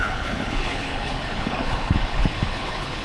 Sound effects > Human sounds and actions
20250326 JardiCanFabra Nature Birds Humans Steps
Urban Ambience Recording in collab with Martí i Pous High School, Barcelona, March 2025, in the context of a sound safari to obtain sound objects for a sound narrative workshop. Using a Zoom H-1 Recorder.
Nature, Humans, Birds, Steps